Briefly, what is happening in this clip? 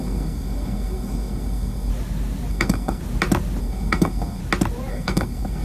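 Laptop keyboard keys clicking, about a dozen sharp, irregular taps with gaps between them.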